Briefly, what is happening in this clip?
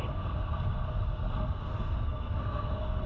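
Wind buffeting the microphone of a camera on a moving road bike, a dense steady rumble, with road noise and a faint steady hum above it.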